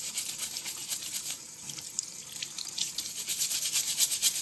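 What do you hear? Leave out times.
Kitchen tap running steadily into a sink while knife handle scales are scrubbed under the stream with a stiff-bristled dish brush, in stretches of fast scrubbing strokes.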